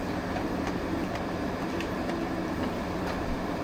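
Steady mechanical hum with a low drone and a few faint ticks, the noise of running engines or a motor.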